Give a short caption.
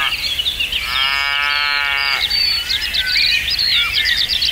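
Many small songbirds chirping and trilling together in a busy chorus of short high calls.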